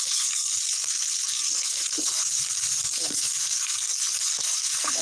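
Chopped red onions sizzling in hot cooking oil in a pot as they begin to sauté: a steady hiss with scattered crackling pops.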